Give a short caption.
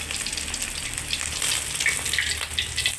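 Egg frying in hot oil in a wok.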